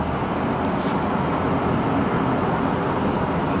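Steady running noise of a moving car, heard from inside the cabin.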